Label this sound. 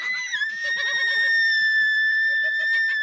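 scream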